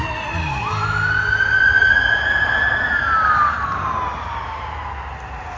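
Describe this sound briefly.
A siren wailing.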